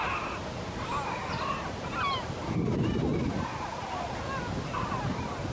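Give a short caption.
A flock of gulls calling over and over, short overlapping cries and yelps.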